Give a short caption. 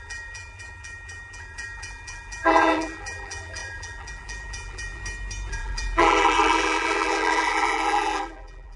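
A diesel commuter train's multi-tone horn sounds the grade-crossing signal: long, long, short, long.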